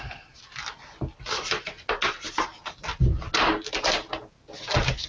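Quick, scratchy pen strokes on sketchbook paper during fast gesture drawing: a run of short irregular scrapes, with a couple of heavier knocks against the desk among them.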